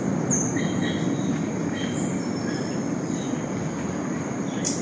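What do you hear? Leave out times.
Rainforest dawn chorus: many birds giving short high chirps and calls, over a steady high-pitched insect whine and a constant low rushing background.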